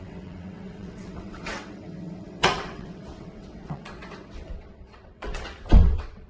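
A door being handled: a steady hum, a couple of sharp clicks about one and a half and two and a half seconds in, then a heavy low thump near the end, the loudest sound, as of a door shutting.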